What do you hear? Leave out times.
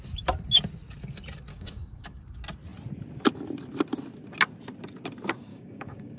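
Scattered small metal clicks and taps of a flathead screwdriver and wire terminals being worked loose from the neutral bar of an RV's DC fuse panel.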